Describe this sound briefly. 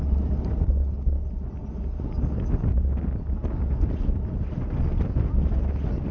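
Wind buffeting the microphone of a camera on a racing bicycle at speed: a heavy, fluctuating low rumble of rushing air.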